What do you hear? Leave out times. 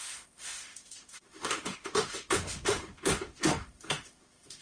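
Paintbrush brushing lime whitewash onto a stove.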